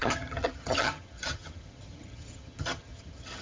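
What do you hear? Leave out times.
A hand rubbing ghee into dry flour in a stainless steel bowl: irregular scratchy rasps of fingers and flour against the steel. The strokes come in two busy spells, with quieter stretches between.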